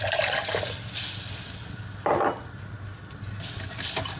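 Soy milk poured into a hot roux of melted sunflower spread and flour in a stainless steel pot, sizzling and hissing. A wire whisk then stirs it, with one sharp clank against the pot about two seconds in and light clinks near the end.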